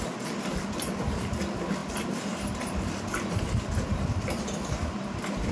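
Milk squirting into a steel pail as a cow is milked by hand, in quick irregular streams, over a faint steady hum and low rumble.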